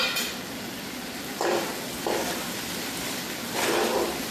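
A metal spatula knocking and scraping against a metal pan as spiced young jackfruit is stirred, over a light sizzle of frying. A sharp ringing clink at the start, two more knocks around the middle, and a longer scrape near the end.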